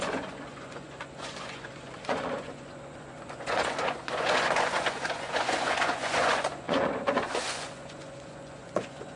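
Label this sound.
packing food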